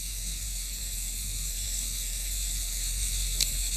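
Steady hiss and low hum of an old film soundtrack in a pause between speech excerpts, with a single click about three and a half seconds in.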